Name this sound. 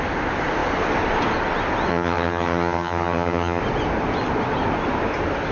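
ambience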